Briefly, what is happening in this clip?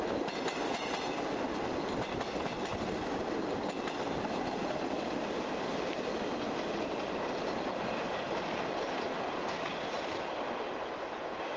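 R40 slant-front subway train pulling out of a station.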